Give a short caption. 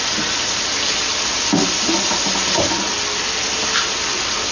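Seasoned chicken pieces sizzling steadily in a wok.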